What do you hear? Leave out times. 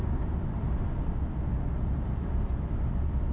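Steady road noise of a vehicle driving on a wet road: a low rumble of tyres and engine that stays even throughout.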